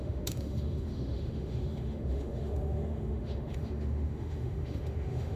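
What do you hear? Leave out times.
Street ambience.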